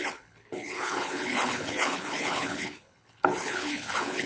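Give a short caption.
Wooden spatula scraping and stirring thick, bubbling jaggery syrup melted in ghee in a non-stick pan, the syrup close to ready. The stirring is cut off by three short silent gaps.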